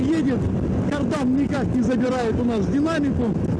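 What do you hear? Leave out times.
1986 Kawasaki GTR1000 Concours inline-four engine under hard acceleration through the gears.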